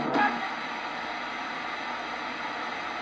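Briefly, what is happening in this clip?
Radio spirit box playing a steady hiss of static.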